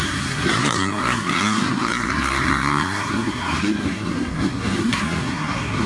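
Motocross dirt bike engines revving on the track, their pitch rising and falling as the bikes accelerate and back off through the jumps.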